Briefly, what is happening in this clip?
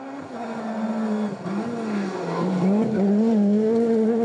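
Ford Fiesta R2 rally car's four-cylinder engine at high revs.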